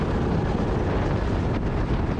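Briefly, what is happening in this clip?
Racing kart's small engine running at speed, heard from the driver's seat, largely buried under steady wind rush on the camera microphone.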